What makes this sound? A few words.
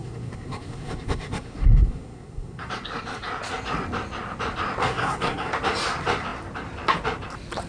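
dog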